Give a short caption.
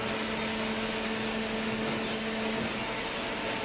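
Cardboard baling machinery running, a steady machine hum with a whine that swells and shifts in pitch.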